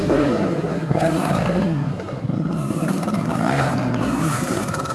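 Trail motorcycle engine revving, its pitch rising and falling again and again as the throttle is worked.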